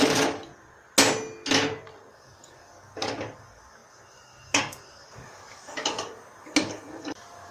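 Metal pan-support grates and burner caps of a gas hob clattering as they are lifted off and set down: about ten separate clacks and knocks, the loudest in the first two seconds.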